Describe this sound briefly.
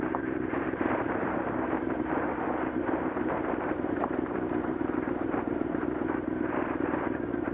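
Motorcycle engine running at a steady pace on a gravel road, with loose stones crackling and clattering under the tyres.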